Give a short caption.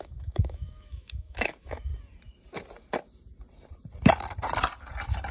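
Hands handling hard plastic toys: plastic eggs and small die-cast toy cars. An irregular string of clicks and knocks.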